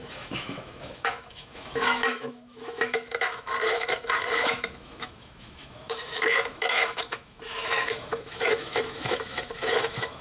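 Gloved fingers rubbing and scraping at an oil pump pickup's strainer screen and the metal around it in an engine oil pan, in irregular bursts with a few small clicks, over a faint steady hum.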